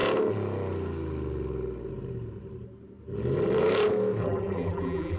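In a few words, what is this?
truck exhaust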